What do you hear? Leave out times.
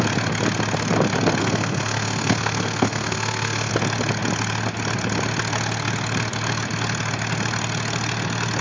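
P-51 Mustang's Packard Merlin V-12 idling steadily on the ground with its cowling panels open, the propeller turning. A few brief louder swells come and go.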